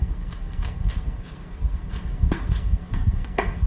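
Light clicks and knocks of a knife and fish being handled on a cutting board while a tuna is cut into loins, about half a dozen spread over a few seconds.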